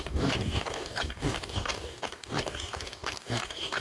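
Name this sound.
footsteps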